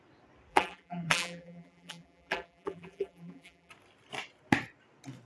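Thin slats of a wooden produce crate cracking and knocking as its lid is pried open by hand: a string of about ten sharp snaps, irregularly spaced.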